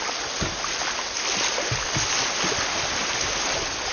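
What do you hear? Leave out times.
Whitewater rushing around a kayak running a rapid, with waves splashing and slapping over its bow again and again.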